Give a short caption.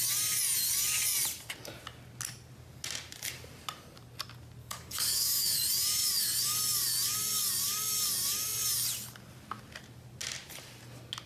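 Small cordless electric screwdriver running in two long bursts, its whine dipping and rising repeatedly, as it drives screws out of a robot vacuum's plastic drive-wheel gear housing. Light clicks and taps of handling the housing and screws come between and after the bursts.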